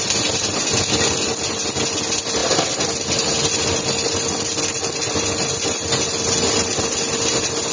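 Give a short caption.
CO2 MIG welding arc crackling steadily on a continuous round seam, unbroken throughout, with a faint steady hum underneath.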